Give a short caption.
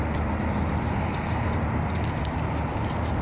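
Sheet of paper being folded and creased into an origami crane by hand, with small crackles and clicks of the paper, over a steady low rumble.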